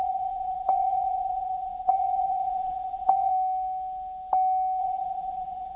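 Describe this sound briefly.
Chevy Volt's dashboard warning chime.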